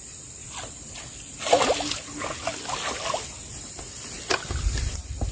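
Water splashing at the canal surface for about two seconds, then a sharp click and a brief low rumble near the end.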